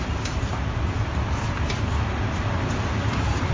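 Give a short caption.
Pages of a hardcover book turned by hand, paper rustling and sliding, with a few faint ticks, over a steady low hum.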